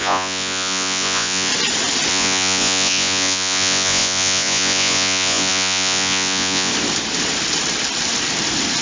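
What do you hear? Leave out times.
Hailstones striking hard surfaces: irregular sharp ticks and knocks of separate stones.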